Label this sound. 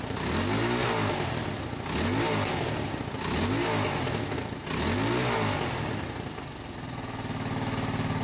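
ATV engine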